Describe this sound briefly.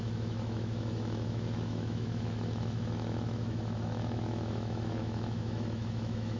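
Douglas Dakota's Pratt & Whitney R-1830 Twin Wasp radial engine running steadily just after start-up, a deep even drone with its propeller turning.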